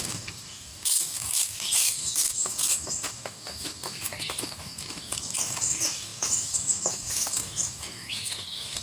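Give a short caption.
Eating by hand: chewing and fingers working rice and greens.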